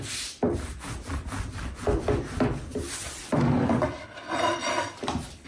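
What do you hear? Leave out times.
A long thin metal rolling pin rolling a thin sheet of börek dough wound around it on a wooden tabletop: repeated rubbing strokes with light knocks of the pin on the wood.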